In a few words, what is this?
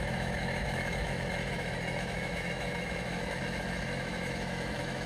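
jet ski engine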